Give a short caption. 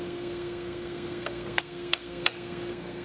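Mallet blows on a bench chisel cutting into wood: two quick sets of three sharp knocks, over a steady machine hum.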